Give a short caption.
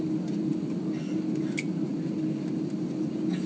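Airbus A330-300 cabin noise while taxiing: a steady low rumble from the jet engines at taxi idle, heard inside the cabin, with a steady hum and a few faint clicks.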